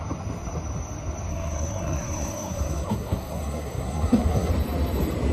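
JR East E721 series 0 electric train pulling into the station, its wheel-on-rail rumble growing steadily louder as it nears. A thin high whine sounds through the first half, and clacks from the wheels crossing rail joints come in the second half.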